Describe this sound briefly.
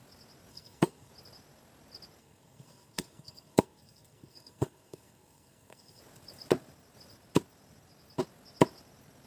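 A blade chopping into lakatan banana plant material.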